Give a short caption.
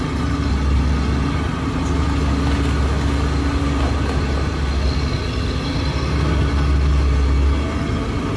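Diesel engine of a Caterpillar 322C hydraulic excavator running under changing load as it digs and swings.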